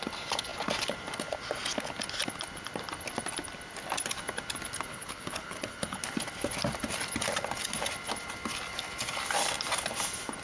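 A hedgehog's feet and claws tapping and clicking on the hard plastic floor of a bin as it scurries about, in an uneven run of several quick ticks a second.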